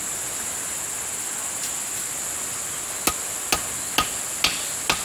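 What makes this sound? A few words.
chopping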